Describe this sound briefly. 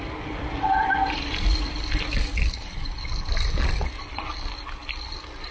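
Mountain bike ridden fast over gravel, grass and a leaf-covered dirt trail: wind buffeting the handlebar microphone, with tyre noise and the bike rattling and knocking over bumps.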